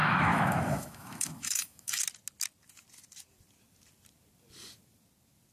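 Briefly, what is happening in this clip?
The tail of a Mosin-Nagant 91/30 rifle shot in 7.62x54R.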